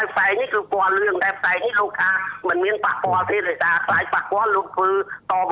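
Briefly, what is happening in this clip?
Continuous speech that sounds thin and cut off at the top, as over a telephone line.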